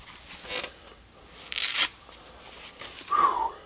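Leg compression wrap being pulled off: short scratchy rips of the fabric straps, the loudest about two seconds in, then a brief squeaky creak near the end.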